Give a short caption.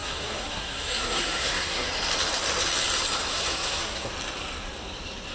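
Tamiya TT02 shaft-driven electric RC car's motor and drivetrain whining faintly as it drives on asphalt. The pitch rises and falls several times as the car speeds up and slows down, over a low steady rumble.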